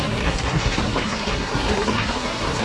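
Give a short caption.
Wind buffeting a helmet-mounted action camera's microphone over the rumble and rattle of a mountain bike rolling down a rough, rocky trail. The noise is continuous and fluctuating, with a heavy low rumble.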